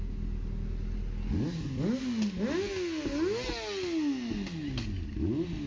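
Malossi-kitted scooter engine idling, then revved hard about one and a half seconds in: a run of quick throttle blips, each rising and falling in pitch, with a few sharp clicks near the end.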